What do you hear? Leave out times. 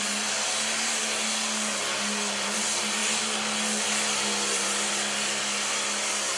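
Turbocharged diesel engine of a John Deere Pro Stock pulling tractor running flat out under load while dragging a weight-transfer sled.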